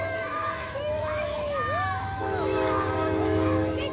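A long, steady horn blast sounding several pitches at once, over voices and a low rumble from the street.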